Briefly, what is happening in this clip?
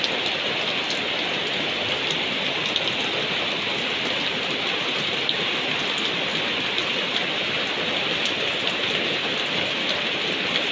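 Heavy rain pouring steadily onto a wet rooftop floor and the leaves of potted plants, an even hiss of spattering drops.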